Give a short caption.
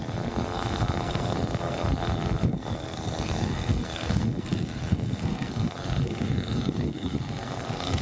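An engine running at a steady speed, its pitch holding with slight wavering.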